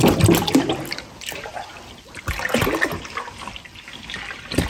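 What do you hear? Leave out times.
Whole milk glugging out of a gallon jug into a pot in rapid, even pulses.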